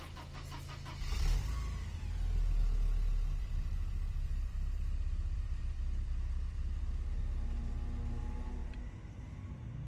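A car engine cranking briefly, catching with a short rev about one and a half seconds in, then running with a steady low rumble as the car pulls away. The sound eases a little near the end.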